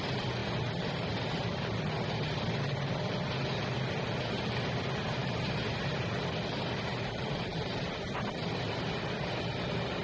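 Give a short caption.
Taiwan Railway passenger train running past on an elevated track: a loud, steady rumble of wheels on rail with a low hum underneath.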